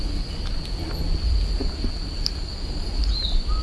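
Rural ambience: an insect's steady high-pitched drone, with a few brief bird chirps and a low rumble underneath.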